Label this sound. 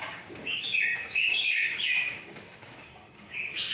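songbird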